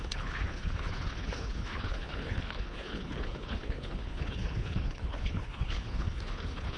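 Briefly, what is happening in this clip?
Wind noise on the microphone over the rumble of mountain bike tyres rolling fast on a dry dirt trail, with scattered clicks and rattles from the bike.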